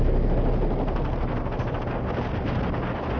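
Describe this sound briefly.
Rushing slipstream wind battering the camera microphone with rapid, irregular crackling buffets, over the steady low drone of the aircraft's engine.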